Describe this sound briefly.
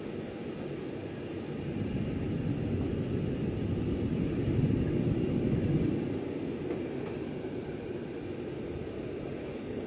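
Covered double-deck car-transporter freight wagons rolling past on the track, a steady rumble and hiss of wheels on rail.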